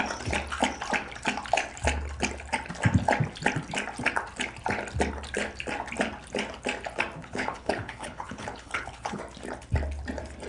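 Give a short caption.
A pit bull lapping homemade vegetable soup from a glass bowl with its tongue: a rapid, steady run of wet slurping laps that goes on without a break.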